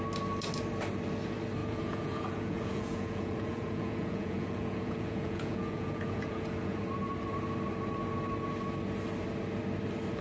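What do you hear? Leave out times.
Steady mechanical hum, with a few light clicks and knocks as plastic popsicle molds and their stick lids are handled and pressed into place.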